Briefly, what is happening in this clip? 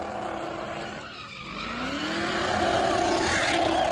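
Car doing donuts: engine held at high revs under wheelspin with tyres squealing and scrubbing on the pavement.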